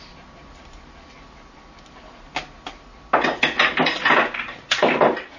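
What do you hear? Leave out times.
A few faint clicks.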